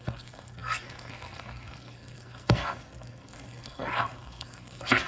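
A spoon stirring a thick, wet chicken, rice and sour cream mixture in a large mixing bowl: a few short squishing strokes, with a sharp knock of the spoon against the bowl about two and a half seconds in.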